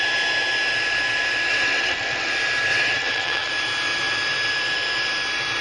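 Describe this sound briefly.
Heat gun blowing steadily, a rush of hot air with a thin high whine running through it, warming the adhesive that holds a smartphone's home button so it can be pried off.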